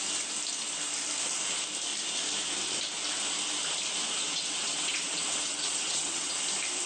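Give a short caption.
Shower running: a steady spray of water hissing down into a tub, with small droplet spatters throughout.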